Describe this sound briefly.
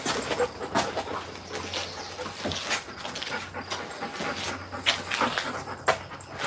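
Alaskan Malamute puppy panting close by, in short breathy puffs at irregular intervals.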